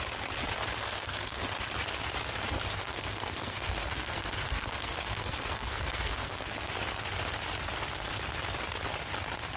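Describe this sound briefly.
Heavy rain pelting steadily on a tarp overhead.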